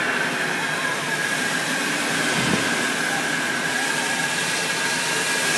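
Steady rush of airflow in the cockpit of a Glasflügel Mosquito 303 sailplane in flight, with a steady high tone over it and a brief low thump about two and a half seconds in. It cuts off abruptly near the end.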